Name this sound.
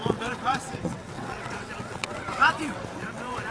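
shouting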